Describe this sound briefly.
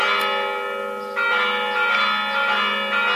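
Greek Orthodox church bells ringing.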